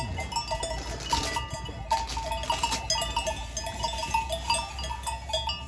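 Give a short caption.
Bells on a herd of grazing cows clanking over and over at an uneven pace, mostly on two pitches.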